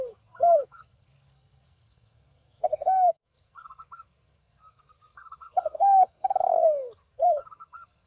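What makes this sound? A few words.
dove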